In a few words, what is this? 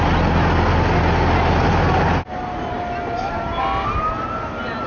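siren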